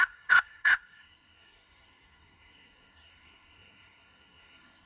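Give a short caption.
Pot-style friction turkey call worked with a striker, giving three runs of sharp hen yelps of about ten to twelve evenly spaced notes each.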